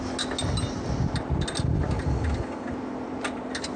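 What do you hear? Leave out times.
Scattered light metallic clicks and clinks as a brass RPM sensor is turned by hand and wrench into the engine block of a road sweeper, over a faint steady hum.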